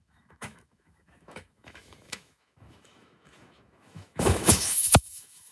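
Plastic DVD case being handled and opened: a few light clicks, then a louder stretch of scraping and rattling about four seconds in that ends in a sharp snap.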